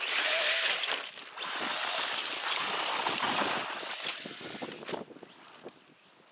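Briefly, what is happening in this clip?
Traxxas Slash 4x4 VXL radio-controlled short-course truck driving hard on a loose dirt track: its brushless electric motor whines up and down while the tyres scrabble through dirt and gravel.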